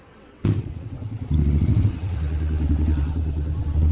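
A small engine running with a low, rapid chugging that cuts in suddenly about half a second in and grows louder after about a second and a half.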